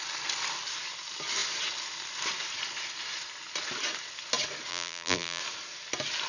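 Fried noodles sizzling in a frying pan while being stir-fried and tossed with a utensil. There are a few sharp knocks of the utensil against the pan, the loudest about four and a half seconds in.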